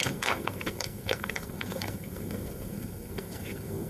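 IV catheter's sterile peel-pack being opened by gloved hands: a quick run of sharp crackles and clicks in the first second and a half, then a few faint ticks.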